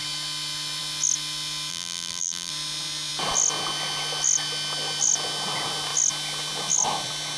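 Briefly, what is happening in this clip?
Steady electrical hum over a faint outdoor background.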